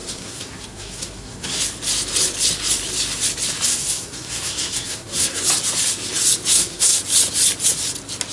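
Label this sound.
wiping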